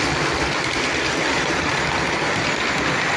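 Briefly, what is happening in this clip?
OO gauge model train, a model locomotive hauling a rake of Bachmann Mk2a coaches, running past close by: steady motor and wheel-on-rail running sound that builds as it comes near.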